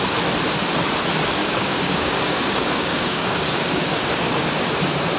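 Steady, even rush of the Steinsdalsfossen waterfall, heard from right behind the falling curtain of water.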